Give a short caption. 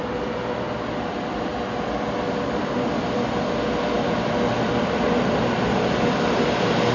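Class 92 electric locomotive hauling a freight train as it approaches and draws alongside. It gives a steady hum with several held tones over wheel and rail noise, growing steadily louder as it nears.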